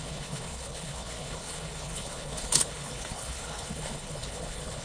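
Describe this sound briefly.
Scattered light clicks and taps, about ten in all, as small plastic phone parts and a precision screwdriver are handled while a smartphone is taken apart. A steady low hum runs underneath.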